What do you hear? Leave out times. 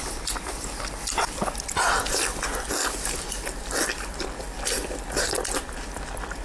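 Wet biting, tearing and chewing of chili-sauced lamb tripe, heard close up as irregular smacks and clicks, louder a few times.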